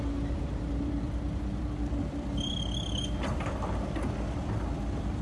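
Diesel engines of an excavator and a dump truck running steadily while the excavator loads soil into the truck. About halfway through there is a brief high squeal, then a short rattle.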